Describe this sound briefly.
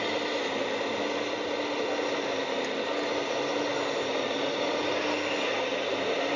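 Radio-controlled Liebherr 946 scale hydraulic excavator working, a steady mechanical whine with several constant tones from its hydraulic pump and motors as it digs and loads soil.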